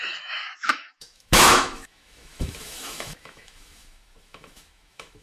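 A toy balloon bursting with one loud bang about a second in, followed by a thump and quieter rustling.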